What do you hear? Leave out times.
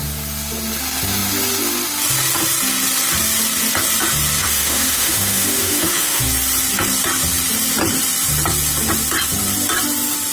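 Dried anchovies stir-frying in oil in a nonstick frying pan: a steady sizzle, with the spatula scraping and clicking against the pan as the fish are tossed.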